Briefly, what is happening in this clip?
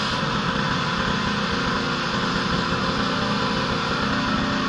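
Pressure washer's engine running steadily under the hiss of water spraying.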